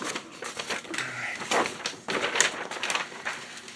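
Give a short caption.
Paper instruction sheet being turned over and refolded by hand, rustling and crinkling with irregular crackles.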